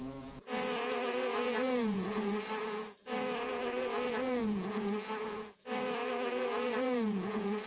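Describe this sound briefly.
Bees buzzing.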